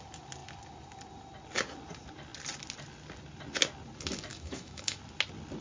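Fingers poking and pressing into a crunchy butter-slushy slime in its tub, giving faint, scattered crackles and squishy pops.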